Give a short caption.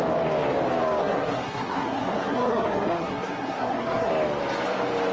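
NASCAR stock cars at racing speed, their V8 engines passing one after another, each dropping in pitch as it goes by.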